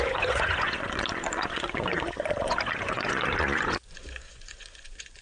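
Underwater water noise picked up by a camera below the surface, a dense rushing and gurgling with scattered ticks. About four seconds in it cuts off abruptly to a much quieter underwater hiss with faint ticks.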